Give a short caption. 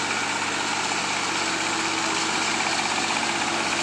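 A Mahkota KD 100 rice mill, belt-driven by an S1100 single-cylinder diesel engine, running steadily while it mills paddy. A steady hum sits over the grinding noise.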